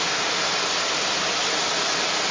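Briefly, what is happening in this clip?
Water gushing from a railway water crane into a steam locomotive's tender tank: a loud, steady rushing hiss.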